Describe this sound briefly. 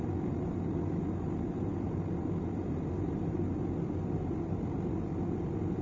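Steady cabin noise of a jet airliner flying above the clouds: a constant low rumble of engines and rushing air, heard from inside the cabin.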